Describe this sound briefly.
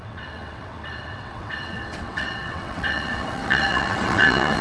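Amtrak Keystone Service passenger train of stainless-steel coaches approaching and passing at speed.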